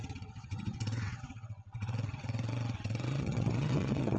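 Small motorcycle engine running steadily while the bike is ridden, a low drone with rapid firing pulses; it dips briefly and then gets louder from about three seconds in.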